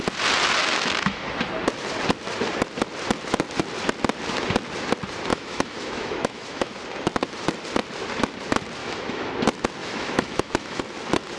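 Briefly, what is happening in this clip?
Aerial fireworks display: a rapid, continuous string of pops and bangs from bursting shells and crackling stars.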